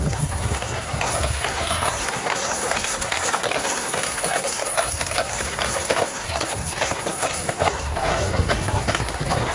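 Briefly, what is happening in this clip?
Hooves of pairs of Shire horses clip-clopping on hard ground as they walk past pulling drays, with onlookers' voices in the background.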